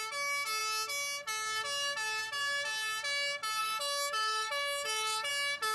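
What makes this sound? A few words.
siren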